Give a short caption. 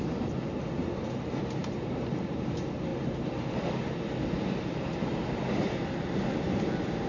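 KiHa 40 diesel railcar running along the line, heard from inside the carriage: a steady rumble of wheels on rail and the diesel engine.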